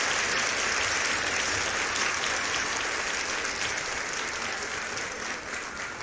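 Audience applauding, a dense steady wash of clapping that slowly fades.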